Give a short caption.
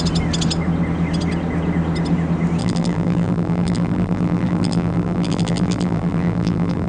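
Frogs calling at a lakeshore at dusk: short high chirps and clicks come and go.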